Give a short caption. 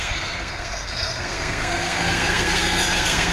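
Go-kart engine running under the driver, its pitch rising and falling as it accelerates out of corners and drops off into them.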